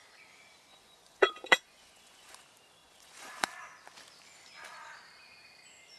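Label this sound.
dutch oven lid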